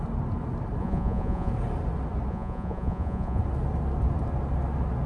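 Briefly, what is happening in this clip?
Steady road noise inside a moving car's cabin: a continuous low rumble of tyres and engine on a wet road.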